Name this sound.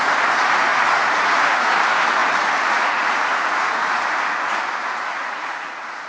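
audience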